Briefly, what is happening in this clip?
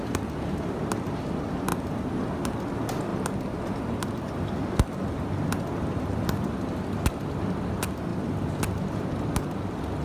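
Pulsed micro-TIG cold welder (Taiwan Power SC200) running a seam on 0.49 mm black iron sheet in continuous pulse mode.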